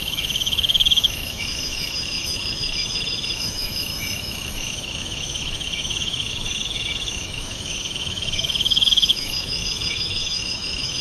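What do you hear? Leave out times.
Crickets chirping in a steady repeating pattern through the night.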